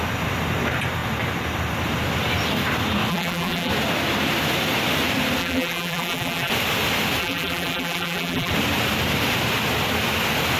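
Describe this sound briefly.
SS Badger car ferry manoeuvring stern-first at its dock: a steady rumble with churning water from the propeller wash at the stern.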